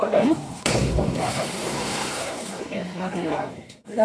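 People talking and calling out, with a sudden rush of noise about a second in that fades away over the next two seconds.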